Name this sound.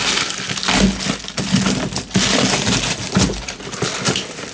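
plastic wrap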